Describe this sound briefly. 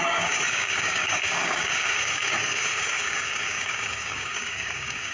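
Diced onion hitting a few spoonfuls of hot oil in a pan.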